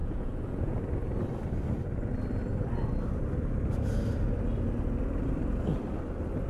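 Yamaha FZ16 motorcycle under way, its 153 cc single-cylinder engine running steadily beneath heavy wind rush on the mounted camera's microphone.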